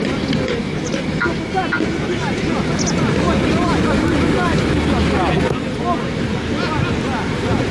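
Indistinct chatter of several overlapping voices over a steady low outdoor rumble, with a few sharp clicks.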